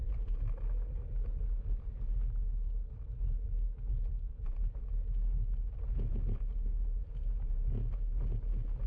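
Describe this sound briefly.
Bicycle ridden along a rough gravel track: a steady, loud low rumble with many small clicks and rattles throughout.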